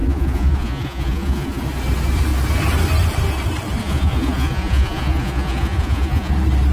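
Hyundai Smart 215L crawler excavator's diesel engine running steadily under load, a continuous low rumble.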